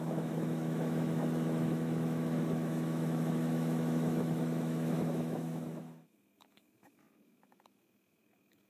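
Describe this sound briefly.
A boat engine runs loud and steady with the boat under way.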